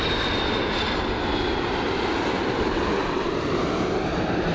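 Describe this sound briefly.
McDonnell Douglas MD-80-series jet airliner on landing approach, its rear-mounted turbofan engines running with a steady rumble.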